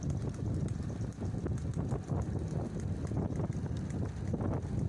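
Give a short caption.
Small motorcycle engine running, with wind buffeting the microphone.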